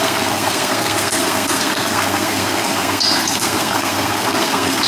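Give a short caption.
Floured chicken leg deep-frying in hot oil in a stainless steel pan.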